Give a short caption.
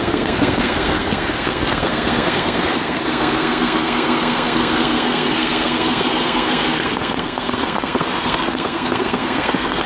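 Steady road and engine noise of a car driving, heard from inside the cabin, with a low, even hum.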